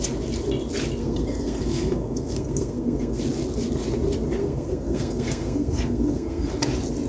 Sound effects > Natural elements and explosions
WATRDrip-Samsung Galaxy Smartphone, MCU Cloth, Wet, Wring Out Nicholas Judy TDC
Wet cloth wringing out with drips.
cloth, drips, out, Phone-recording, water, wet, wring